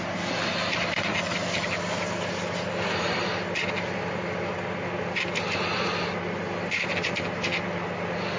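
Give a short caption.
Small scissors snipping the leathery shell of a ball python egg and gloved hands handling the egg, heard as scattered soft clicks and brief scrapes and rustles. A steady low hum runs underneath.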